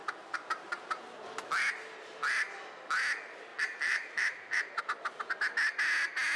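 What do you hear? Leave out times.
Mouth-blown duck call sounding a hen duck's quacks.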